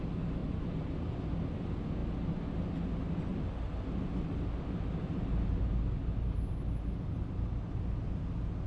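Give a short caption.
Car driving on a road: steady low engine and road rumble.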